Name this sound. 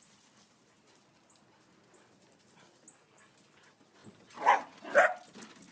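dog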